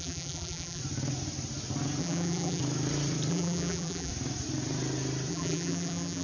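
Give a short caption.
A motor vehicle engine, most like a motorbike, running steadily nearby, its pitch wavering slightly up and down.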